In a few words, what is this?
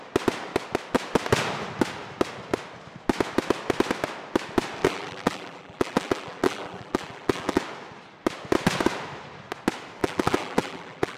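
fireworks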